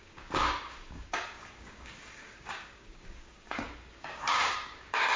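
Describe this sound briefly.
Small plastic toys and a paper booklet being picked up and set down on a hard tabletop: scattered knocks, clatters and rustles.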